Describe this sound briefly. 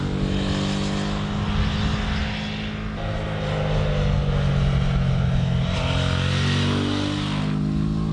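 Suzuki V-Strom 650 XT's 90-degree V-twin engine, loud, as the motorcycle rides past several times: its pitch climbs under acceleration, breaks briefly at gear changes, and falls away as the bike passes and backs off.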